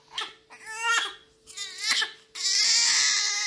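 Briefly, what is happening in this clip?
Newborn baby crying while having its face massaged: a few short cries.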